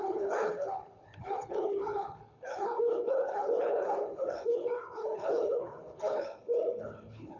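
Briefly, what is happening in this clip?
Shelter dogs barking over and over in a kennel block, several barks close together with almost no pause.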